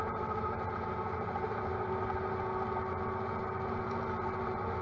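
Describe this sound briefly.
A John Deere compact tractor's diesel engine runs steadily while mowing, heard from the operator's seat, with a steady hum carrying a few held tones.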